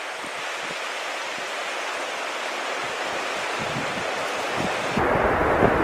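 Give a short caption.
Steady rushing of a shallow river running over rocks, where hot spring water pours into the Gardner River.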